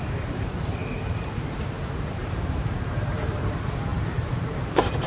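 Outdoor ambience of insects chirping in a faint, regular pulse about once a second, over a low steady rumble. A single sharp click comes about five seconds in.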